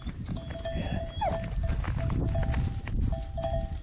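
Bells on a grazing flock of sheep ringing in short, irregular clinks. Underneath is a low rumble of wind on the microphone, and there is one brief falling cry about one and a half seconds in.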